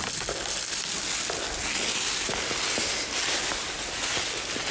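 A plastic sack liner and a plastic glove crinkle while dry loose green tea leaves rustle as a handful is scooped out. Scattered light clicks run through it.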